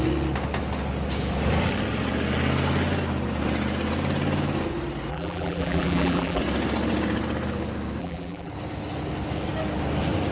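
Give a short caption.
Several school bus engines revving and running hard as the buses push and ram each other, the engine pitch rising and falling again and again. Sharp bangs of metal impacts come now and then.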